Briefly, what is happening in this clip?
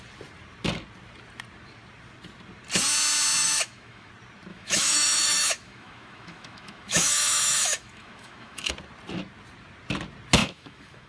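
Cordless drill-driver backing out small screws from a mini PC's metal case.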